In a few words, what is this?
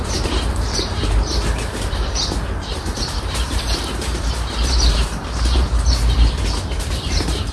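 sparrow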